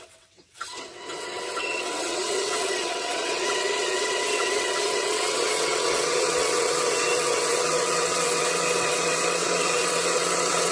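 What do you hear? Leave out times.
Electric drive motors and gearboxes of radio-controlled model trucks whining under load as they strain through mud.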